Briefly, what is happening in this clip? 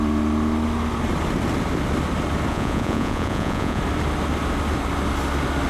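BMW GS motorcycle engine running at road speed under a deep wind rumble on the onboard microphone.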